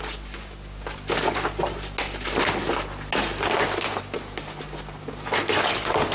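Irregular rustling and small clicks of a wallet and papers being handled and searched through, thicker near the end, over a faint steady hum.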